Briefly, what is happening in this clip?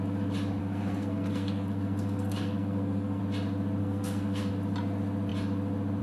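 Light scraping and tapping of a slotted spatula against a frying pan and plate as potato slices are lifted out and laid down.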